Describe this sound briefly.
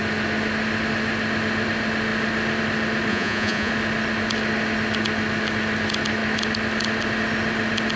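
Case IH 1660 Axial-Flow combine running under load, heard from inside its cab, as its unloading auger empties shelled corn into a truck.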